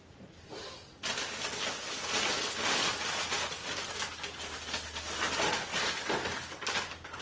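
Plastic shopping bags and snack packaging rustling and crinkling as items are pulled out of them, starting about a second in.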